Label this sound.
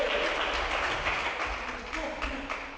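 shout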